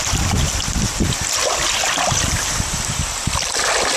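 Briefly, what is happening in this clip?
Canoe paddle strokes through lily pads and reeds: the blade splashing and dripping, with irregular low knocks.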